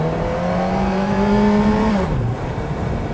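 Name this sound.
motorcycle engine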